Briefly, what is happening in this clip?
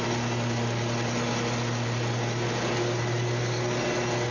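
Grasshopper zero-turn riding mower running steadily while mowing, its engine holding a constant pitch.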